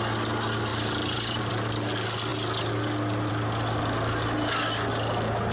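Road roller's diesel engine running steadily and loud at close range, a constant low drone, as its steel drum rolls over a row of motorcycle exhaust silencers.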